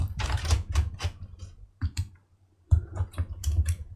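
Irregular small clicks and taps of a screwdriver and a metal plate being worked against a laptop's plastic top case as the screws holding the keyboard's metal backing plate come out. There is a brief lull a little past halfway.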